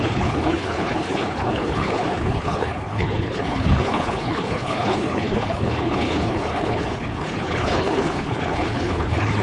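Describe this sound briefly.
Steady pool-side ambience: a continuous wash of running water with a low rumble underneath.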